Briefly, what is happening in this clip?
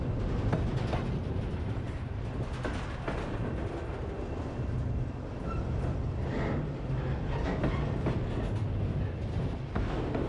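Freight train cars rolling past, with a steady low rumble of wheels on rail and occasional sharp knocks.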